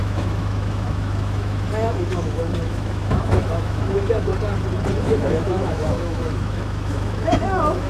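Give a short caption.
Several people talking indistinctly over a steady low hum.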